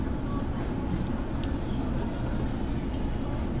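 Steady low rumble of restaurant room noise and the exhaust hoods over the tabletop grills, with a few faint clicks of chopsticks on dishes. Two short high beeps sound near the middle.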